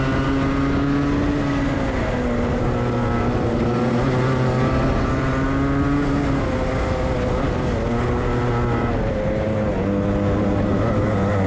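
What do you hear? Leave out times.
Onboard sound of a Club100 racing kart's Rotax Max 125cc two-stroke engine at race pace, its pitch climbing on the straights and dropping off into the corners, several times over.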